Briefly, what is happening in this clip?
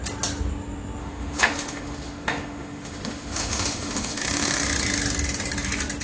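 Bicycle rear hub pawls ratcheting in a rapid, dense ticking as the rear wheel spins freely. Before it come a few separate sharp clicks from the drivetrain.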